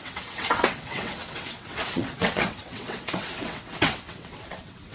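Plastic packaging bag crinkling and rustling, with styrofoam packing pieces rubbing and knocking, in irregular bursts as the packing is pulled apart.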